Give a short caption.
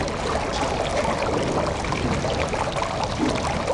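Water trickling and splashing steadily in a courtyard fountain.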